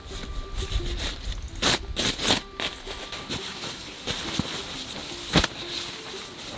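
Crinkling and rustling of a plastic tarp and nylon mattress fabric as a deflated air mattress is folded and strapped up by hand. There are several sharp crackles, the loudest about three-quarters of the way through.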